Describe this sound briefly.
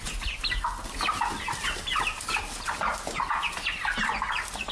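Domestic hens clucking: many short clucks packed close together, overlapping one another.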